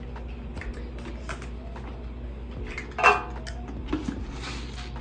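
Soft rustling and light ticks of rolled oats being scooped from a cardboard canister with a plastic measuring cup, over a low steady hum, with one short louder sound a little past three seconds in.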